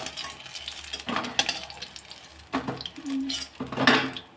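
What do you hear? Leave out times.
A metal utensil scrapes and clinks against a kadhai as fried pumpkin pakoras are lifted out onto a steel plate, in irregular clatters.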